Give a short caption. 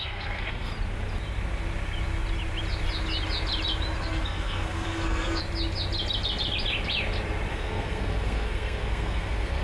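Outdoor ambience of birds chirping in quick runs of high notes, several times, over a steady low rumble.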